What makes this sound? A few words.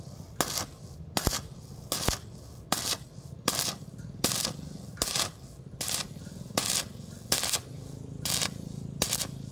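welding arc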